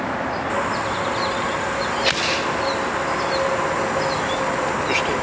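A single sharp crack of a golf club striking the ball off the tee, a little before halfway, over steady outdoor background with a few faint bird chirps.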